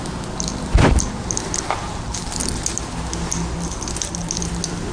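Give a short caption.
Hair being twisted and tugged lock by lock in hair cracking, giving close, scattered dry crackles and snaps in clusters.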